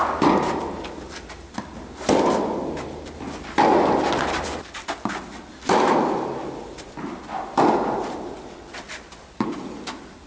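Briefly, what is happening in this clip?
Tennis balls struck by rackets and bouncing on the court in a baseline rally.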